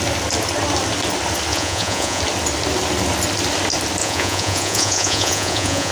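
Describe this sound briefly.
Potato-bread cheese cutlets deep-frying in hot oil.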